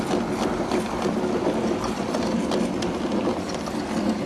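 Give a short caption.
LGB Stainz G-scale garden-railway locomotive running past with its train: the steady whir of its small electric motor and gearing, with rapid clicking of the wheels on the track.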